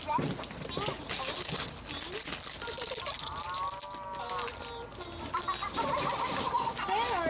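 Rattling and rustling of a baby stroller's fabric and its hanging plastic toys as small monkeys clamber in it, with short knocks throughout. Chickens cluck in the background, with a longer arching call about halfway through.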